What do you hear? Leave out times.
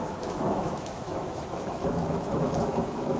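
Thunderstorm: rain falling steadily under a low rolling rumble of thunder.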